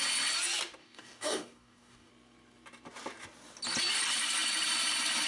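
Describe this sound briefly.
Cordless drill boring holes through a Harley-Davidson V-Rod Muscle rear fender. It runs in three steady bursts.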